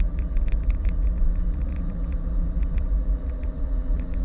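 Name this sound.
truck engine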